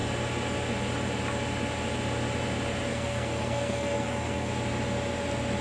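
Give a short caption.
AC TIG welding arc on aluminum buzzing harshly.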